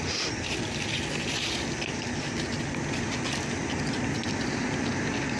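Light scattered patter and rustles with one sharp tick about two seconds in, over a faint steady outdoor background.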